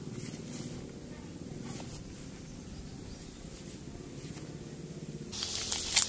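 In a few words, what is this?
plastic wrap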